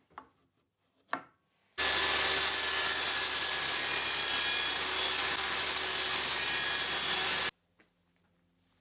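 Table saw running and cutting a small wooden block held in a homemade sled, loud and steady, starting suddenly about two seconds in and stopping suddenly about seven and a half seconds in. Before it, two light knocks as the wood is handled.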